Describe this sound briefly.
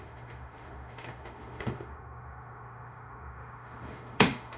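Handling and rummaging noises from going through a plastic storage bin of handbags: a few sharp knocks and clacks.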